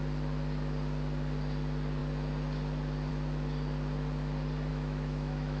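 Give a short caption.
A steady, even electrical hum from a mains-powered motor or appliance, over the faint hiss of noodles boiling in a steel pot.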